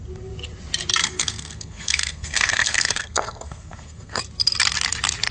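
Aerosol spray cans pressed valve to valve and then handled: a series of short hissy spurts and metal clinks, starting about half a second in, with a sharp click in the middle.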